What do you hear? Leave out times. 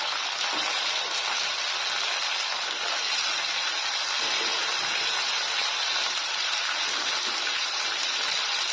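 Wet chopped cauliflower stalks and leaves sizzling in hot oil with onions and green chillies in a kadhai.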